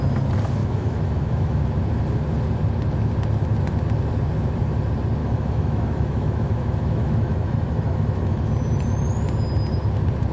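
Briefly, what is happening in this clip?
Cummins ISL9 inline-six diesel engine of a NABI 40-SFW transit bus, heard from inside at the rear of the bus, running with a steady low rumble.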